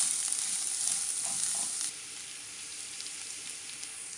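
Chopped onion, ginger and garlic sizzling in hot coconut oil in a nonstick frying pan, stirred with a wooden spatula. The sizzle drops suddenly about two seconds in and goes on more quietly, with a few light ticks.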